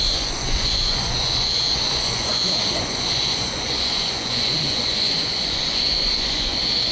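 Steady high-pitched buzzing of cicadas in the pine trees, with a slow regular pulse, over a faint low rumble.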